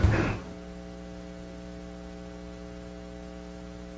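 Steady electrical mains hum on the audio feed. It is an even drone of several steady pitches that is left once a voice stops about half a second in.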